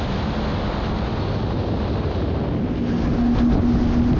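Mercury outboard engines of a 47-foot Freeman boat running under way at speed, a steady engine hum under heavy wind buffeting on the microphone and water rushing past the hull. The engine hum gets louder about three seconds in.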